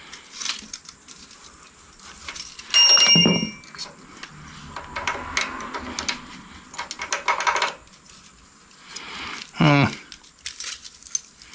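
Hand tools and small metal parts being handled at an engine. About three seconds in there is one sharp metallic clink that rings briefly, followed by scattered small clicks and rattles. Near the end there is a short grunt.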